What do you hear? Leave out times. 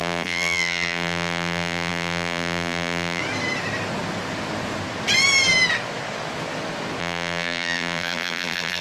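A group of laughing gulls calling: drawn-out, rising-and-falling wailing calls.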